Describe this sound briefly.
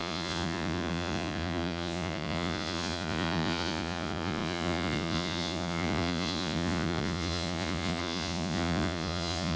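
Intermodal freight cars, double-stack container cars and trailers on flatcars, rolling past at steady speed. Their wheels keep up a continuous rumble and clatter over the rails, with thin wavering high-pitched squeal tones over it.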